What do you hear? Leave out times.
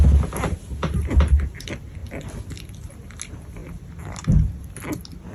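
Newborn Labrador puppies suckling at their mother's teats, a scatter of small wet clicks and smacks.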